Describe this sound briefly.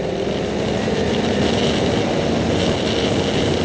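Snowmobile engine running under way along a snow trail, its pitch rising and falling with the throttle over a steady hiss.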